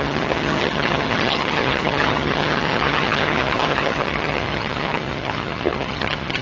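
Landslide coming down: a steady rushing noise full of crackles and snaps as earth, rock and trees crash down the slope, easing slightly near the end.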